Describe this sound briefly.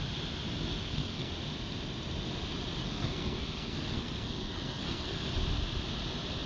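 Heavy hail and rain pelting down in a violent storm: a loud, unbroken rushing.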